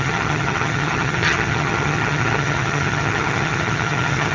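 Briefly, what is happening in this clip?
Small diesel engine of a mini excavator running steadily while the machine works its arm.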